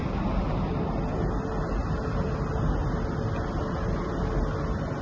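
Steady, low rumbling background noise with no gull calls.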